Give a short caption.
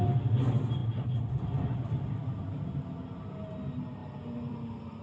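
Tram running, heard from inside the car.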